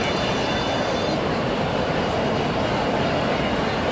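Steady jet engine noise of an airliner on a runway, heard from old newsreel film played back on a display screen.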